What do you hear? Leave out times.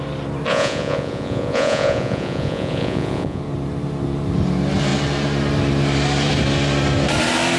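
BMW E92 M3's V8 through an Innotech valved exhaust with the valves open.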